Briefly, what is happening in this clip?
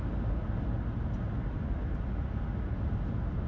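Tyre and road noise of a car driving on a highway, heard from inside the car: a steady low rumble.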